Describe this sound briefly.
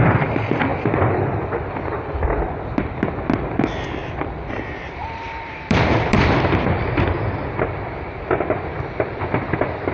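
Fireworks display: aerial shells bursting overhead amid a dense run of sharp crackles and pops.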